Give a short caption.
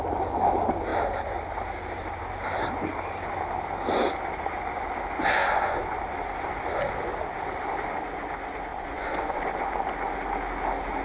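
Fat bike's wide tyres rolling over snow and a shovelled sidewalk, a steady crunching rumble with the bike rattling.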